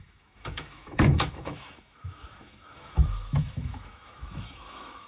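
A wooden cabin door closing with two sharp clacks, followed by footsteps thudding on the carpeted cabin steps.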